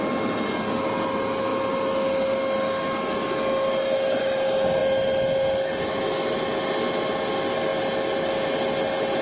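Leaf blower running steadily at a turned-down setting, blowing air through a diesel heater's exhaust heat exchanger: a constant rush of air with a steady whine.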